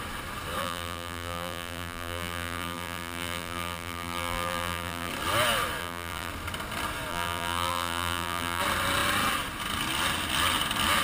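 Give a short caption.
Distant dirt bike engine revving in short rises and falls as the bike rides through a river ford, growing louder as it comes closer.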